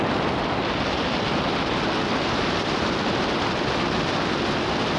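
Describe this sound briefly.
Steady rush of wind and tyre noise from a car driving along a road, picked up by a camera mounted on the outside of the car.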